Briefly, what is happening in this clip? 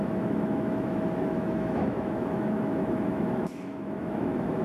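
Steady mechanical running noise in a vehicle inspection test hall.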